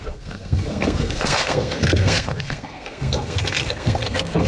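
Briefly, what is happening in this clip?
Close handling noise: irregular knocks, bumps and rubbing as the camera and fishing gear are moved about while a hooked flathead is brought into the boat.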